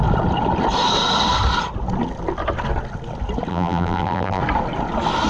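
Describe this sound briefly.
Underwater rumble of a diver moving through the water, picked up by a camera in a waterproof housing, with about five short hissing bursts spread through it.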